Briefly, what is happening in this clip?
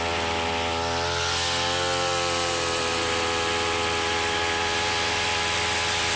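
DBL DB-328 brush cutter's 30.5cc single-cylinder air-cooled two-stroke engine running at cutting speed while its nylon trimmer line cuts grass.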